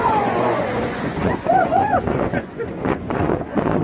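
Geyser eruption: a steady rush of steam and falling water mixed with wind on the microphone. A long whoop trails off at the start and two short whoops come about halfway through.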